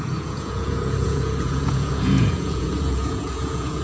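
A motor running steadily with a low hum, and a thin high steady whine above it; a short gliding sound comes about halfway through.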